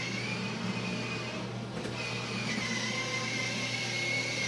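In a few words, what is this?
motor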